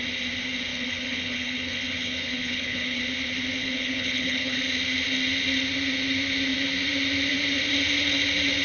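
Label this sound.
wind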